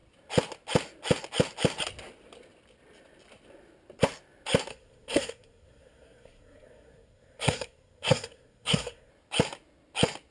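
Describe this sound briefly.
Airsoft rifle firing single shots at close range: a quick string of about six.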